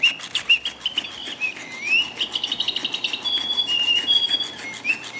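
Battery-powered flapping-wing sparrow cat toy playing bird chirps and whistled glides, with a short fast trill about two and a half seconds in, over the rapid, even clicking of its wing-flapping mechanism.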